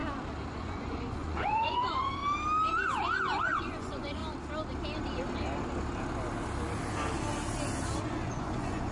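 Fire truck siren: a rising wail about one and a half seconds in that breaks into a few quick up-and-down yelps and cuts off, over the low, steady running of the parade trucks' engines.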